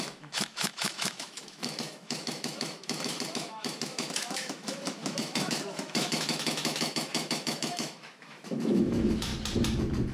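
Airsoft guns firing: rapid, irregular sharp cracks, several a second, from more than one shooter. About nine seconds in the shots stop and a loud low rumble lasts about two seconds.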